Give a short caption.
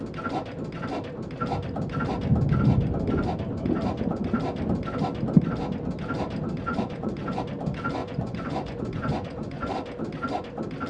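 1928 Modag D4 stationary engine running steadily, its mechanism clicking and beating in an even rhythm over a constant hum.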